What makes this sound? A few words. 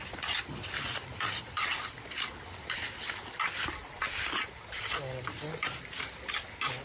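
trowel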